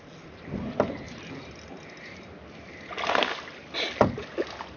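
Small bass splashing at the water's surface as it is reeled in to the boat: a brief splash about a second in, then a longer burst of splashing and a few sharp knocks between about three and four and a half seconds.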